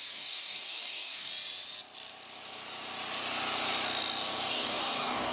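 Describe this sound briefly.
Corded power tool cutting steel welded-wire fencing panels: a continuous high grinding whir over a lower machine hum.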